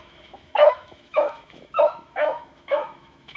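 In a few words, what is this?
dog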